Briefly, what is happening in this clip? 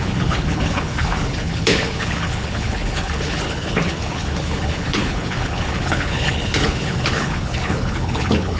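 Duck and sour bamboo shoots simmering in a pan on a gas burner, sizzling steadily while chopsticks stir and turn the pieces.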